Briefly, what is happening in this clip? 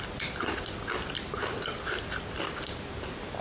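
A person chewing and biting food close to the microphone, with frequent irregular wet smacks and small crunches.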